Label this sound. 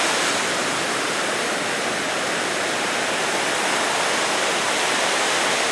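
ocean surf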